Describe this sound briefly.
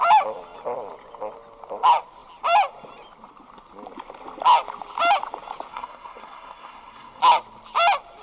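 A single red-breasted goose calling at close range.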